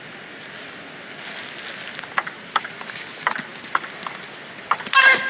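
Table tennis ball clicking off the rackets and the table in a short rally of sharp, separate hits about every half second, over a faint hall murmur. A brief loud squeak comes near the end.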